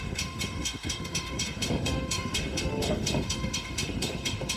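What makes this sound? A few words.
crossing bell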